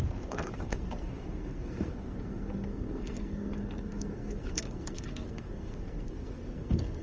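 Fishing tackle handled at the rod: a few light metallic clicks about four and a half seconds in and a soft knock near the end, over a steady low rumble of wind and water around the boat.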